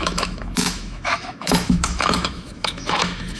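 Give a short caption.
A scattered series of small clicks and light knocks from handling a closed wooden instrument case and its brass fittings, over a faint steady hum.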